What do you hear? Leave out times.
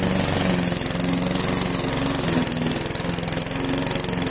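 Hyundai HDM 510P lawn mower's 173 cc OHV petrol engine running as it cuts grass.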